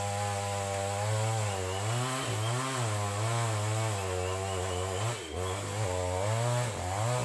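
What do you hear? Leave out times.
Chainsaw engine running.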